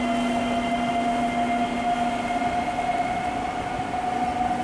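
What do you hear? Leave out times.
Slovenian Railways Siemens Desiro electric multiple unit pulling away. Its traction drive gives a steady whine that rises slightly in pitch as it gathers speed, fading a little as it moves off.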